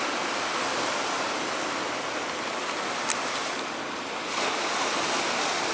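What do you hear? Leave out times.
Steady rushing of wind and water.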